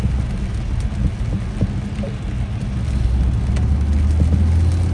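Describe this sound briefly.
Car driving on a wet road, heard from inside the cabin: a steady low rumble of road and tyre noise.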